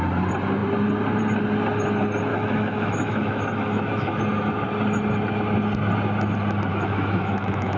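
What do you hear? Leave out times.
Caterpillar D6R XL crawler bulldozer's diesel engine running steadily at high revs.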